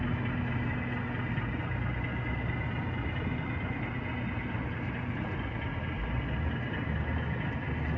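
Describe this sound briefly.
O scale model freight train rolling past on the layout: a steady rumble and whirr of wheels on the rails over a low engine-like hum.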